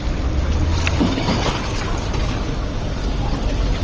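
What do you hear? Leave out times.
Open-sea ambience: a steady low rumble and hiss of wind and water, with a few faint scattered ticks.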